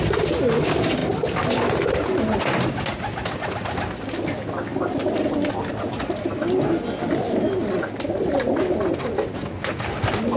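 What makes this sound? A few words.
pigeon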